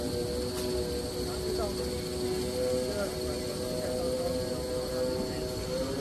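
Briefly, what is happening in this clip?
Automatic glue-laminating toilet paper making machine running: a steady hum of several tones with a high whine above.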